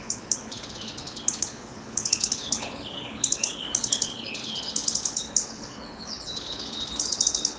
46 St. Francis Road
Recorder during the flypath closure week due to the ash cloud.
Recorder: Edirol R4Pro
Microphones Oktava MK-012 in Bluround® setup
18 April, 09:45